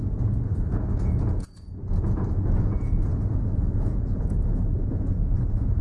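Tram running along its track, a steady low rumble of wheels on rails and the rattling car body. A sudden brief drop in level comes about one and a half seconds in.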